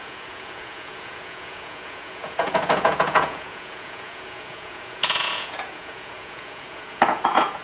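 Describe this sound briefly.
Chicken strips sizzling quietly in a dry skillet.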